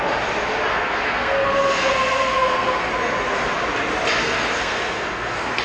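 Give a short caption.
Echoing ice-rink ambience during a hockey game.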